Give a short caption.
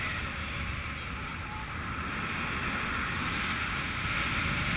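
Steady rush of wind over the microphone of a paraglider's helmet or harness camera in flight, swelling and easing a little.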